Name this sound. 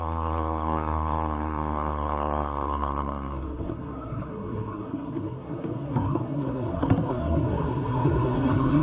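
motorcycle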